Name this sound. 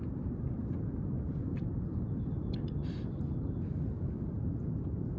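noodle slurping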